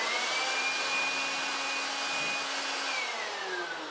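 Corded handheld electric blower switched on: its motor whine rises quickly and holds steady over a loud rush of air. About three seconds in it is switched off and the whine falls away as the motor spins down.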